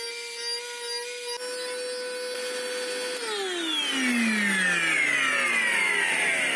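Samsung VC-6714HNS vacuum cleaner's motor and fan running with a steady whine at even speed, the revs not hunting. About three and a half seconds in it is switched off and winds down, its pitch falling steadily.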